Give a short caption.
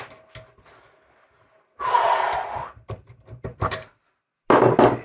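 Hand-turned T-handle tap wrench cutting threads in metal held in a bench vise.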